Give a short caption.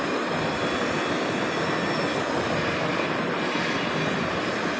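Steady rushing background noise, even and unbroken, with no distinct strokes or knocks standing out.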